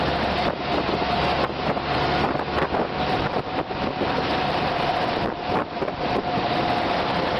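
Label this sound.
truck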